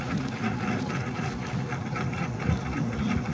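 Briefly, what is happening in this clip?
A small motor humming steadily with a fast, even rattle.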